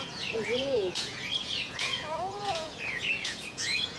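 Small birds chirping and twittering throughout, with a few short, high-pitched calls from a person's voice near the start and again just past halfway.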